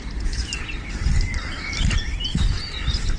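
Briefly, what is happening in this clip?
Several birds chirping and calling in the surrounding trees.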